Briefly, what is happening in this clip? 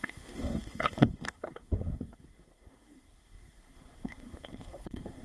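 Water knocking and sloshing against an underwater camera: irregular muffled thumps and sharp clicks.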